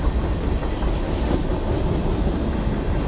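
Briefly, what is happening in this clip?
Freight train of open-top hopper cars rolling past at track speed: a steady, loud rumble and rattle of steel wheels on rail, with a faint clickety-clack.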